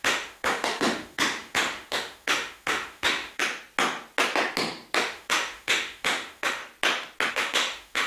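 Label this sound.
tap shoes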